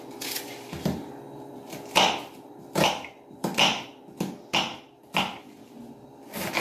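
Kitchen knife chopping onion on a wooden cutting board: an irregular run of sharp knocks, about one a second, as the blade cuts through and strikes the board.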